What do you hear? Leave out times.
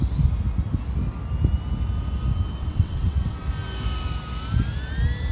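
Brushless motors and propellers of a GEPRC MX3 Sparrow FPV quadcopter: a steady whine at idle just after arming.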